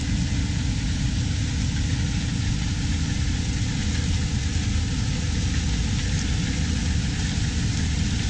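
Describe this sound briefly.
New Holland CR9090 tracked combine running steadily under load while harvesting corn with its 16-row corn head: a continuous engine and machine drone with a steady low hum.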